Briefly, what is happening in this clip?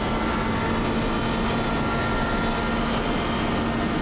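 Kawasaki Ninja ZX-6R's 636 cc inline-four engine pulling steadily at cruising speed, its note holding with only small shifts in pitch, over a rush of wind and road noise.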